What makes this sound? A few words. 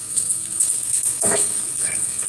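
frying bacon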